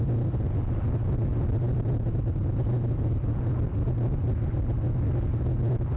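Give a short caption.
Loud, steady low rumble that holds unchanged throughout, with no distinct events on top.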